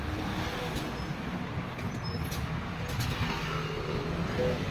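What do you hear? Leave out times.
Busy road traffic passing close: cars, a motorcycle and a large truck going by in a steady rumble of engines and tyres, with a few short sharp ticks.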